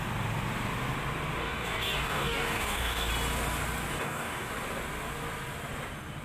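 A motor scooter's engine passing close by, its sound swelling about two and a half seconds in and then fading as it moves away.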